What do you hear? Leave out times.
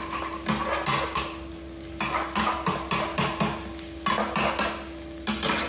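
Metal spatula scraping and tapping against a frying pan as a pancake is broken up and turned, in quick clusters of scrapes and clicks with short pauses between.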